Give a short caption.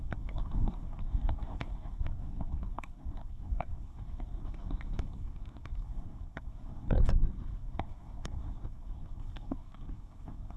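Scattered small knocks and rubbing as a kayak paddle shaft is handled in an inflatable kayak.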